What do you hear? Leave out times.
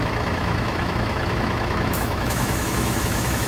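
Scania military hooklift truck's diesel engine running steadily while it drives the hydraulics that swing the hook arm up.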